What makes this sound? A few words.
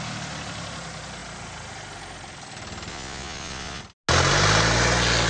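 tractor engine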